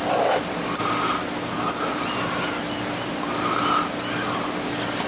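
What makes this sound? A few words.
songbird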